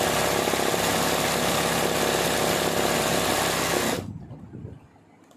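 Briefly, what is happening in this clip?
Sewing machine running at high speed while stitching free-motion embroidery through fabric held in a hoop.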